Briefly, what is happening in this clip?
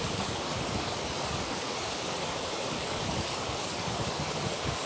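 Waterfall rushing steadily, a loud, even roar of falling water.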